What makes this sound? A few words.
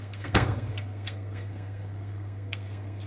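handling noise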